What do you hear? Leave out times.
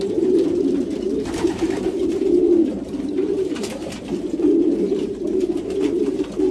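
A loft full of domestic racing pigeons cooing continuously, many birds overlapping into a steady low burbling chorus, typical of males courting during pairing season. Now and then a short flurry of wing flapping.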